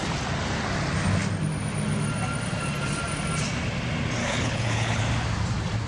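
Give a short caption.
Semi truck towing an oversize modular home section driving past, its diesel engine running steadily under tyre and road noise.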